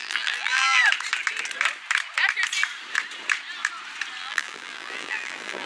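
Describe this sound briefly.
Players and spectators calling out.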